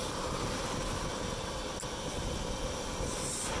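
Golf cart driving along: a steady running noise of motor, tyres and air, with a faint steady hum and one small tick about halfway through.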